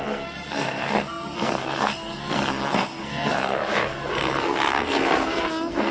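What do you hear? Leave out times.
Radio-controlled 3D helicopter flying overhead.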